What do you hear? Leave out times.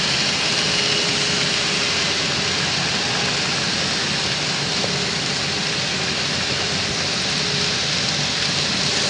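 N-scale model freight train running: a steady hiss of many small wheels rolling on the rails, with a faint even whine from the diesel locomotives' motors.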